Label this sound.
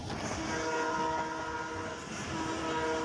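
train horn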